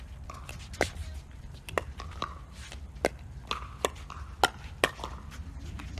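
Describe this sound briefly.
Pickleball rally: about ten sharp pops of composite paddles striking the hollow plastic ball, irregularly spaced.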